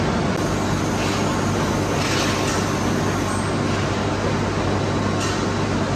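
Workshop machinery running steadily with a constant low hum, and a brief hissing swell about every three seconds.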